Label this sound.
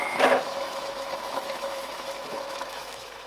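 simmering liquid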